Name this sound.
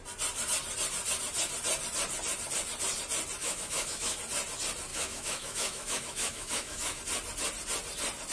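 grater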